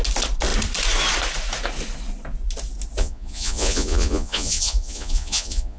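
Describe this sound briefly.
Dense, irregular crinkling and crackling of a plastic-backed disposable pet pad as a hand strokes a newborn kitten lying on it and the kitten shifts about.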